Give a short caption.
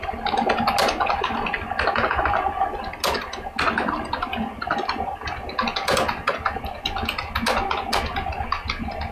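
Typing on a computer keyboard: faint, irregular runs of key clicks with short gaps.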